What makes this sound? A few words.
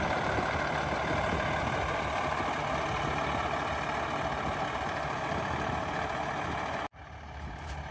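combine harvester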